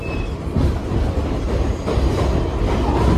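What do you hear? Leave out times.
New York City subway car pulling out of a station and running through the tunnel.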